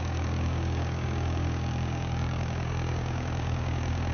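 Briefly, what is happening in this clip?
Continental A65 air-cooled flat-four aircraft engine of an Aeronca L-3B Grasshopper idling with its propeller turning, on its first run-up after restoration.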